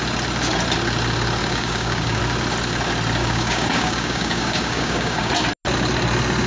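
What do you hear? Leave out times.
Diesel engine of a JCB 3DX backhoe loader running steadily as it digs and loads soil, with sharp knocks now and then.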